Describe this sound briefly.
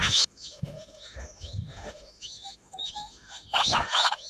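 Bulbul nestlings giving begging calls.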